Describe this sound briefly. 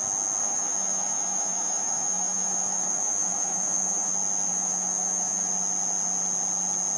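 Prototype 800-watt sine-wave inverter running unloaded: a steady high-pitched whine over a lower hum.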